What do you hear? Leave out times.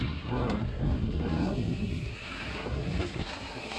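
Trek Fuel EX 8 mountain bike ridden along a dirt trail: tyres rolling with a steady run of rattles and clicks from the bike, under heavy wind buffeting on the microphone.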